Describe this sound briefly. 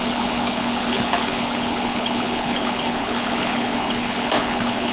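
Pancake batter and butter sizzling gently in a frying pan on a hot plate, a steady soft hiss over a low steady hum.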